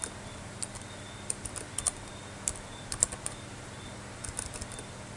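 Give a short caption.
Typing on a computer keyboard: key clicks in short bursts separated by pauses, as a word is typed and corrected.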